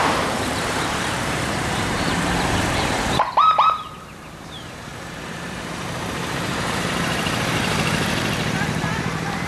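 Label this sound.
police siren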